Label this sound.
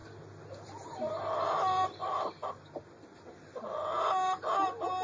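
chicken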